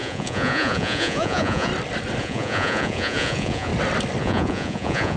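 Wind buffeting the microphone of a cyclist's camera during a hard, steep uphill effort, with the rider's heavy breathing coming in irregular gasps.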